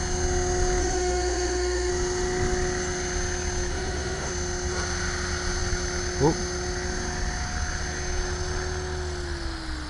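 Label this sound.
RC helicopter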